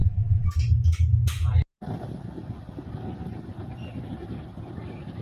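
Tugboat's diesel engine throbbing low and loud inside the wheelhouse; about two seconds in it cuts off abruptly and gives way to a steady rush of wind and churning water, with the engine faint underneath, out on the open deck.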